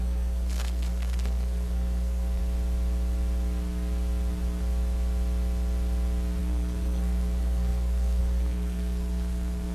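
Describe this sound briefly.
Steady electrical mains hum with a ladder of buzzing overtones under an even hiss: the recording's own background noise with nothing else playing.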